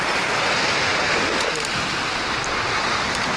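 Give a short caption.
Ocean wave breaking and washing up the shore.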